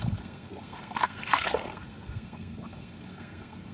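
Water splashing and lapping around a small boat, with a few short sharp splashes or knocks about one to one and a half seconds in.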